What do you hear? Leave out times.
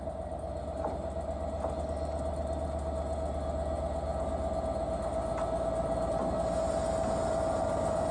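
Class 67 diesel-electric locomotive approaching and drawing past, growing steadily louder.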